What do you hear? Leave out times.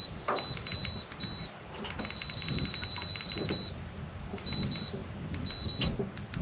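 Fishing reel being cranked in short spurts, its clicker ticking rapidly into a high buzz each time, with pauses between.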